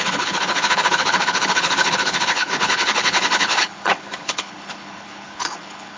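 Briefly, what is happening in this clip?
A hand file rasping across a small metal gib key clamped in a vise, in quick, even strokes with a faint metallic ring, as the key is taken down to size.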